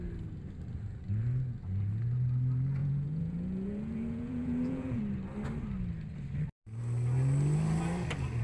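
Off-road 4x4's engine revving up and down repeatedly, its pitch rising and falling as the throttle is worked. The sound cuts out for a moment about six and a half seconds in.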